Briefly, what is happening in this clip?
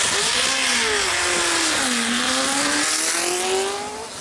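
Car engines accelerating hard away from a start line, several runs one after another, the first a classic Mini. Each engine revs up through its gears: the pitch climbs, drops at each shift and climbs again.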